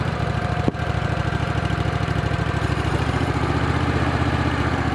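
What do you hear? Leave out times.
Wood-Mizer LX150 portable sawmill's engine running steadily.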